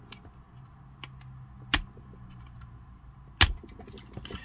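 Sharp plastic clicks from fingers and fingernails working at a ribbon-cable connector on a security camera's small circuit-board module. There are a few separate clicks, the loudest about three and a half seconds in, then a run of small ticks near the end.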